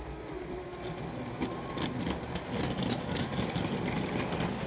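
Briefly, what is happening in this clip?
Model train running on the layout: wheels clattering over rail joints and points, with a small electric motor whirring.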